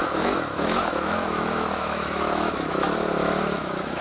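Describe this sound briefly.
Honda dirt bike engine running under load on a rocky trail, its revs rising and falling with the throttle, with occasional knocks from the bike going over rocks.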